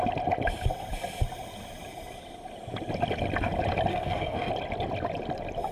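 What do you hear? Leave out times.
Scuba diver's breathing through a regulator, heard underwater.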